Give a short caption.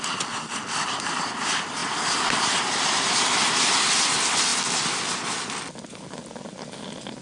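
Campfire crackling and popping.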